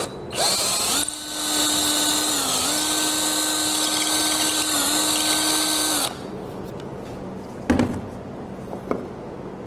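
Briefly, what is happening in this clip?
DeWalt cordless drill turning a tenon cutter down a wooden dowel to size it round: a short blip of the trigger.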